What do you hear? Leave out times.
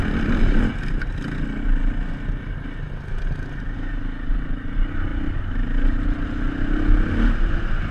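2006 Beta RR450 four-stroke single-cylinder trail bike engine under way off-road, its pitch rising and falling again and again as the throttle opens and closes through the gears.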